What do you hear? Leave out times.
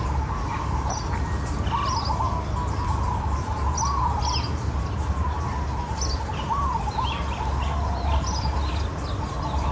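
Songbirds chirping, many short calls one after another throughout, over a steady low hum.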